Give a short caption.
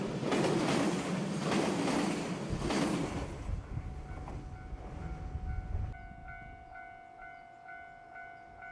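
A long container freight train of Koki flat wagons running past.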